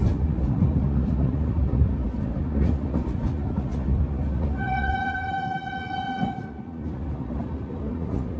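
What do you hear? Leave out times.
Passenger train running on the rails, heard from an open coach door: a steady rumble with irregular sharp wheel clacks.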